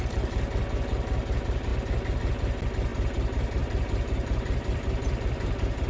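Massey Ferguson 35 diesel tractor engine running at a steady idle, a fast even chugging, while it powers the hydraulic boom lifting a load.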